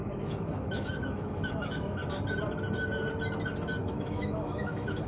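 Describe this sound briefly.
Z2N double-deck electric multiple unit standing at the platform, its on-board equipment running with a steady hum and a few faint, higher tones that come and go.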